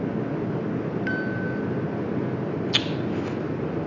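Steady low room noise, with a thin high ping that holds for about a second and a single sharp click about three seconds in.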